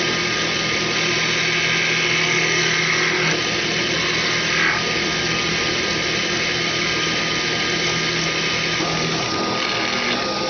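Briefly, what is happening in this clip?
Wood lathe running with a steady motor hum while a hand-held turning tool cuts the spinning wooden spindle, giving a shifting hiss as the shavings come off.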